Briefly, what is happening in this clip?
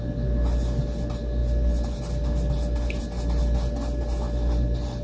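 Paintbrush spreading and mixing thick black paint on a wooden board.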